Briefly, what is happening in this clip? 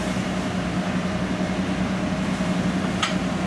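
Steady low machine hum of a food-truck kitchen, with scattered clinks of metal utensils and pans.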